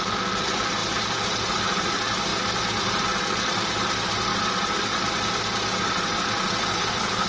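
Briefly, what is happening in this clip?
Bridgeport J-Series milling machine running steadily: the 1 hp three-phase spindle motor and belt head turn with the quill power feed engaged and lowering the quill. It gives a steady hum with a thin whine above it.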